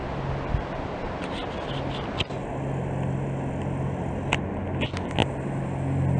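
Steady outdoor rushing noise with a faint low hum, broken by a few sharp clicks about a third, two thirds and four fifths of the way through.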